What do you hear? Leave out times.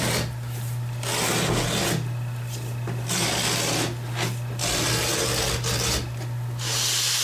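Utility knife slicing through the backing of a carpet along a metal straight edge.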